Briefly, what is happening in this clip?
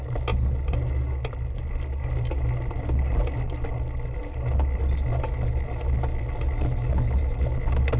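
A cyclocross bicycle ridden over bumpy grass, heard through an on-board action camera: a loud, steady low rumble of wind and vibration on the microphone, with constant rattling clicks from the bike's frame and drivetrain.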